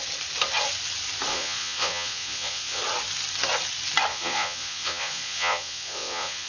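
A metal spoon stirring and scraping boiled Chinese potato (koorkka) pieces through frying shallot and chilli masala in a frying pan, in irregular strokes about every half second. A steady sizzle of hot oil runs underneath.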